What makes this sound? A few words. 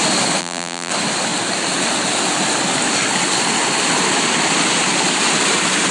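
waves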